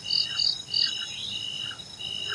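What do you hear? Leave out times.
Night chorus of forest insects: several steady high trills.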